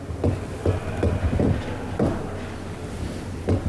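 About six sharp, irregular taps on a laptop's keys or trackpad button, picked up by the podium microphone over a low room hum. The loudest tap comes about two seconds in and the last one near the end.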